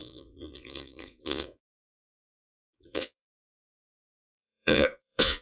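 A person drinking from an insulated metal water bottle: gulping and swallowing for the first second and a half or so. After that come one short sound about three seconds in and two louder, brief sounds about five seconds in.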